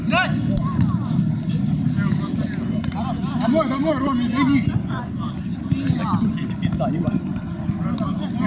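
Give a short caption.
Outdoor mini-football being played: distant shouts and calls from the players, and scattered sharp knocks of the ball being kicked, over a steady low rumble.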